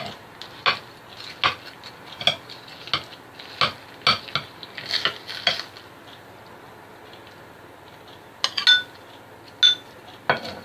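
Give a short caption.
Metal serving spoon clinking and scraping against a ceramic baking dish and bowl as a pasta bake is dished up, in a run of sharp clinks.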